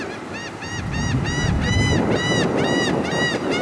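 A bird calling in a rapid, even run of short, ringing notes that each rise and fall, about three to four a second, over a low rumble.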